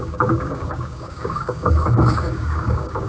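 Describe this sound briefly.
A boat on the water: a steady low rumble with frequent irregular knocks and splashes.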